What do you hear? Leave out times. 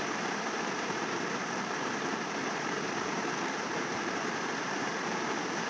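Steady, even background hiss that holds at one level with no breaks or changes: room noise.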